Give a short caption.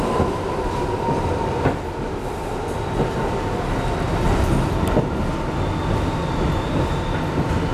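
R62A subway car on the 1 train running through the tunnel, heard from inside the car: a loud, steady rumble of wheels on rail.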